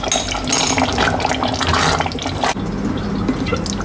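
Silicone spatula stirring thick tomato-based curry sauce in a stainless steel pot: irregular wet stirring and light scraping that stops after about two and a half seconds, leaving a faint steady hum.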